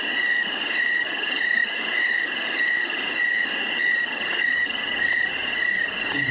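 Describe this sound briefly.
Loud, steady insect chirring, a pulsing trill like a chorus of crickets, going on without a break and stopping abruptly.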